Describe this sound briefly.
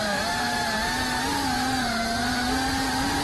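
FPV quadcopter's electric motors and propellers whining, heard close from the onboard camera.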